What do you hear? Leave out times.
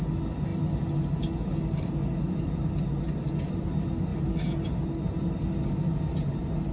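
Airbus A320-214's CFM56 jet engines running at taxi idle, heard inside the cabin over the wing: a steady low rumble with a constant hum. A few faint clicks sound over it.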